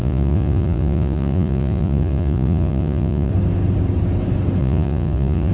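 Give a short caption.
Interior of a regional express train running steadily between stations: a constant low drone with the rumble of the wheels on the track.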